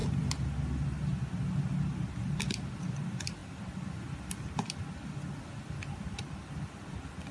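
Utility knife blade carving a bar of soap: scattered crisp cracks as slivers snap off the bar, about nine in all, the sharpest just after the start and another near the end, over a low steady rumble.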